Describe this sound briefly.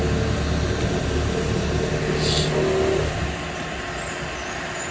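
Heat gun running.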